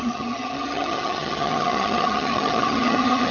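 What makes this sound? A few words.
gearbox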